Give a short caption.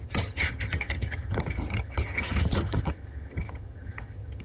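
Pages of a CD lyric booklet being handled and turned.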